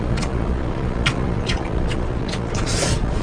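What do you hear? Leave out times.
Someone eating spaghetti out of a takeout box with a fork.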